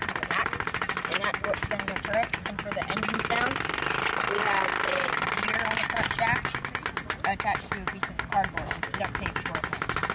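Rapid, even clicking, about ten clicks a second, from a small cart's geared, rubber-band belt drive turning; for a couple of seconds around the middle the clicks blur into a steadier whir.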